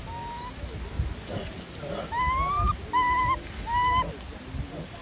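Infant rhesus macaque giving about four short, high-pitched whimpering cries while held down by its mother, some rising at the end, over a low rumble.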